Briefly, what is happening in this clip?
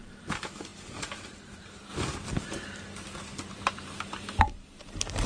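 Handling noises.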